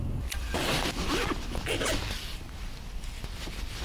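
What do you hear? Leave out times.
Rustling and clicking handling noise.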